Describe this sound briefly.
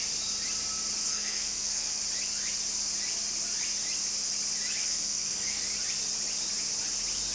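Cicadas singing in a steady, high-pitched chorus, with a shallow stream flowing over rock beneath it.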